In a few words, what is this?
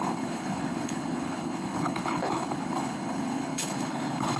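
glass jar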